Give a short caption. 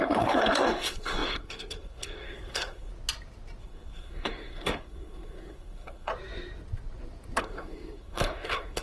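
Scattered metallic clicks and clinks of a wrench working the valve adjuster lock nuts on a GY6-type scooter engine as they are snugged tight, with a few longer stretches of handling noise.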